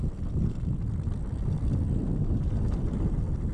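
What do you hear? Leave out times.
Mountain bike running fast down a dirt trail: steady, loud wind rushing over the action-camera microphone, with the tyres rumbling and rattling over loose gravel.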